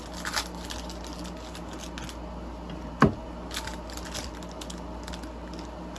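Handling noises from trading-card packaging: light crinkling and rustling with scattered small clicks, and one sharp knock a little over two and a half seconds in.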